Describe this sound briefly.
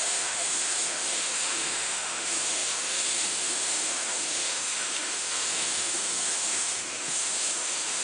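Water from a garden hose spray nozzle hitting a grooved rubber boat swim platform: a steady hiss of spray with splatter as degreaser is rinsed out of the grooves.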